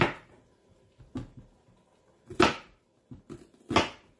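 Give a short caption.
Chef's knife cutting through a whole onion on a plastic cutting board.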